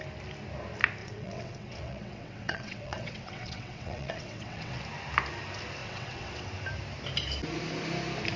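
A spatula stirring diced fried tofu and pork in sauce in a ceramic bowl: soft wet mixing with scattered clinks against the bowl, the sharpest about half a second in and again about five seconds in, over a steady low hum.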